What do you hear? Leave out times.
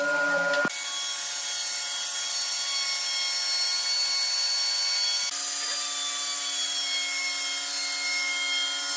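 Handheld electric router running steadily with a high whine as its bit cuts into a wooden tabletop.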